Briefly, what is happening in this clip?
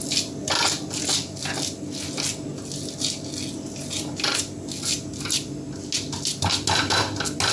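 Spatula scraping and tapping against a metal baking tray as a thick coconut burfi mixture is pressed down and smoothed in it: irregular clicks and scrapes.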